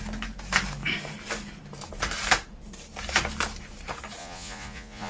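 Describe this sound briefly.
A handful of paper cut-outs rustling and crinkling as they are handled and packed into a metal tin, in quick irregular clicks.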